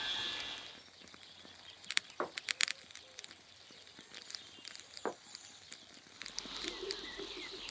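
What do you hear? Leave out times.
Hot tea poured from a glass teapot into a small tea glass.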